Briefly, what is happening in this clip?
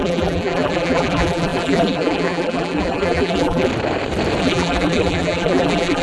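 Wind rushing over the microphone in flight under a tandem paraglider: a steady, rough rush of airflow with a few brief crackles of buffeting.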